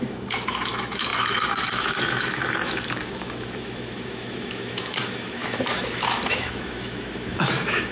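A dark drink over ice fizzing and crackling in a glass for a couple of seconds, then scattered light clinks of ice and glass, with one louder knock of the glass near the end.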